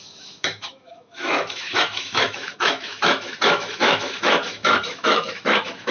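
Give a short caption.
Scissors cutting through a paper sewing pattern in runs of quick, closely spaced snips, with short pauses between the runs.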